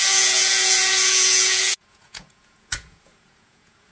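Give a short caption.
Small high-speed rotary tool running steadily.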